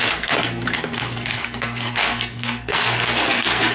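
A popcorn snack bag being handled and opened, its crinkling making a run of irregular sharp crackles over a low steady hum.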